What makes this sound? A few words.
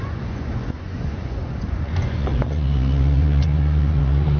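engine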